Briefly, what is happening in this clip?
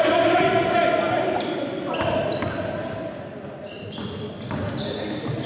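A basketball being dribbled and bouncing on a hardwood gym floor during play, with players' voices, echoing in a large gymnasium.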